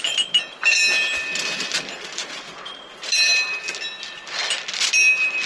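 Hanging brass shrine bells rung by hand: three main clangs, about a second in, halfway through and about five seconds in, each ringing on in several clear tones. Lighter clinks come just before the first clang.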